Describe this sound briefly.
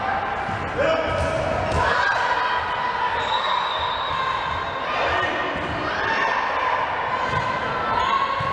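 Volleyball rally in a gymnasium: the ball is struck repeatedly with sharp slaps and thuds, under steady shouting and calling from players and spectators.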